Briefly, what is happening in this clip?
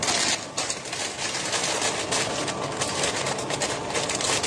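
Plastic instant-noodle packaging and sauce sachets crinkling and rustling as they are handled and opened over a bowl.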